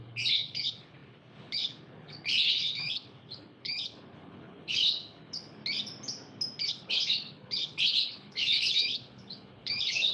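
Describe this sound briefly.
A caged flock of Fischer's lovebirds calling.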